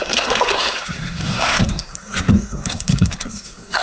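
A few knocks and bumps on a small fishing boat, about a second apart, as gear is handled aboard.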